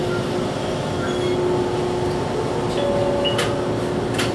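Toyohashi Railway 780-series streetcar running, heard from inside the cabin: a steady rumble with a held hum, and two sharp clicks near the end.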